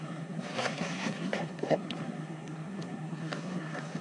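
Small cardboard boxes being handled: scattered taps, knocks and rustling as they are lifted from shredded-paper packing filler and turned over in the hands, the sharpest tap just at the start. A steady low hum runs underneath.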